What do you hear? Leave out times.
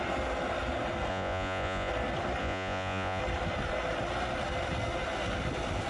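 Cat hydraulic excavator's diesel engine running under working load, with a steady hydraulic whine, as it digs and swings.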